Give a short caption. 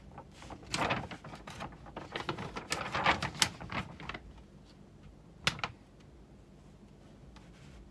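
Hands rubbing and smoothing the plastic protective film over a diamond-painting canvas to press out trapped air.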